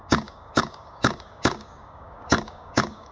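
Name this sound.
airsoft gun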